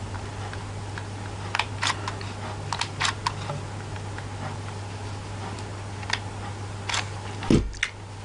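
Small scattered clicks from handling a cordless hot glue gun and ribbons, then one sharp knock about seven and a half seconds in as the glue gun is set down on the table, with a lighter click just after.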